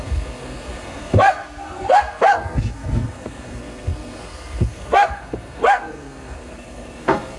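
A dog barking: six short barks in two groups of three, the last one fainter.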